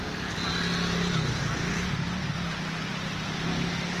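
Muddy floodwater rushing across a road, with a motorcycle rickshaw's engine running as it drives through the water; the engine note wavers about one and a half seconds in.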